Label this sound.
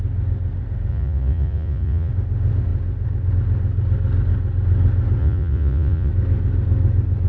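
freight train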